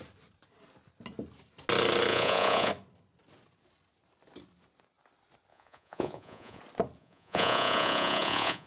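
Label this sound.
cordless driver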